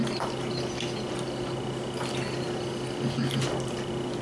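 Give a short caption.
Metal forks clinking and scraping against bowls as two people eat, several sharp clinks spread through, over a steady low hum.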